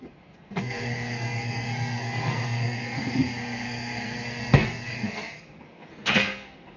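A motor-driven machine runs with a steady hum for about five seconds, with one sharp crack shortly before it winds down.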